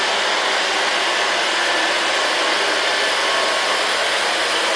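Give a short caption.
LL-302 robot vacuum cleaner running: its suction fan and brushes make a steady whir.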